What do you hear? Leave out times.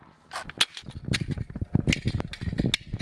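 Hammer repeatedly smashing hard plastic toy kitchen appliances on pavement: a long run of sharp cracks, bangs and clattering plastic fragments.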